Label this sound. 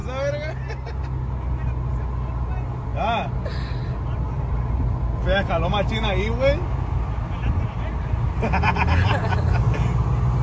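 car engine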